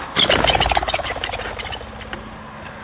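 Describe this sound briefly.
A covey of partridges flushing and taking off, in two loud bursts of wing noise.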